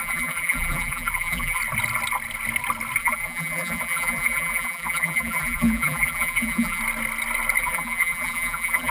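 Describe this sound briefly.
Water rushing and slapping along the hull of a Solo sailing dinghy under sail, heard from a camera mounted in the boat.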